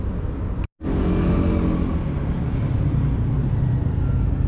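Road traffic: a motor vehicle driving past, its engine note sagging slightly as it goes by, over steady street noise. The sound cuts out completely for a split second just before a second in.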